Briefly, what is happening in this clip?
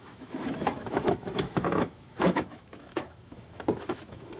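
Plastic wheel-well splash liner being worked loose by hand: irregular clicks, knocks and scraping of plastic as the liner and its clips are handled and pulled away from the wheel arch.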